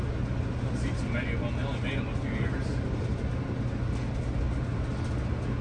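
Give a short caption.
Naturally aspirated Detroit Diesel 6-71 two-stroke inline-six in a 1978 Crown school bus, heard from inside the cabin, running at a steady speed while the bus cruises on the highway. The drone holds one even pitch throughout, with no revving or shifting.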